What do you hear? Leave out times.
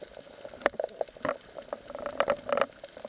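Muffled underwater sound heard through a submerged camera.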